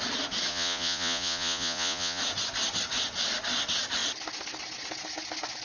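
A hand sanding block with coarse sandpaper is scrubbing back and forth over cured Bondo body filler on a wood repair, levelling a mound of excess filler. The rasping strokes come about four or five a second, then blur into a steadier scrub near the end and stop suddenly.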